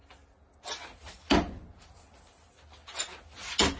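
Two thrown knives hitting the target about two seconds apart, each strike a sharp knock with a short rustle of the throwing motion just before it.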